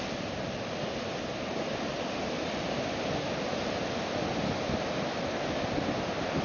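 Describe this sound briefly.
Storm surf breaking and washing in: a steady rush of heavy waves.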